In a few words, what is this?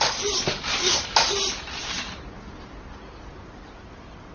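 scraping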